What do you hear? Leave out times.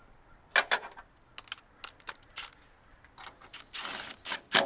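Cordless power driver with a socket run in short bursts to drive in an 8 mm bolt, with sharp clicks and knocks as the socket and tool are handled.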